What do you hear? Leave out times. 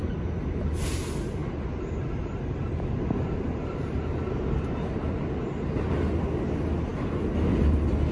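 R46 subway car running through a tunnel, heard from inside the car: a steady low rumble of wheels on rail.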